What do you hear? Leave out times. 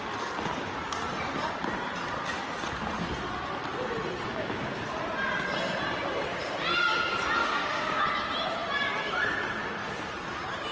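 Children's voices calling out over a steady background hubbub of people on the ice, with scattered light knocks.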